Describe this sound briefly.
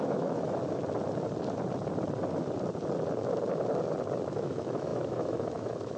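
Rocket engines at liftoff.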